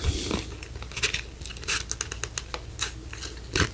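Soft rustling of a clear plastic waterproof phone pouch being handled, with scattered small clicks and a sharper click near the end.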